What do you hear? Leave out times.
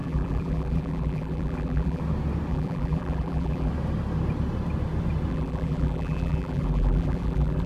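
Car engine and road noise heard from inside the cabin as the car drives slowly: a steady low rumble whose pitch shifts now and then.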